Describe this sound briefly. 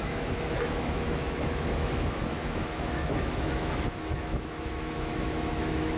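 Shinano Railway 115-series electric train motor car running at steady speed, heard through an open window: a steady hum from the traction motors and gears over the rumble of wheels on rail.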